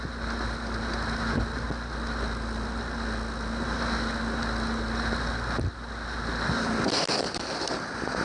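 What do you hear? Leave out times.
Johnson 90 hp V4 two-stroke outboard running steadily as the boat moves along.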